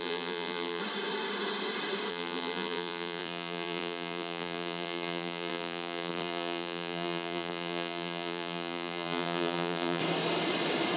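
Steady hiss of steam escaping from a standing steam locomotive, growing a little louder about three seconds in.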